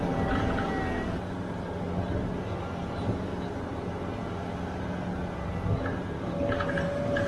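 Heavy equipment engine running steadily, with a steady whine joining in about six and a half seconds in.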